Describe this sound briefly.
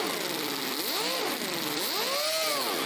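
Homemade four-stroke V8 model engine with rotary valves, running without exhaust manifolds at almost full throttle and out of control because its throttle servo has stopped responding.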